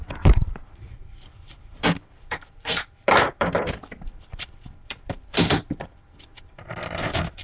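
Handling noise from a laptop's built-in microphone as the laptop is carried and swung about: a string of sharp knocks and bumps, then a rough rustling noise near the end.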